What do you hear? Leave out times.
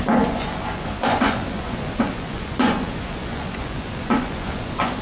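Sharp clicks and snips from a hand wiring tool working a wire and its connector, about a dozen at irregular intervals.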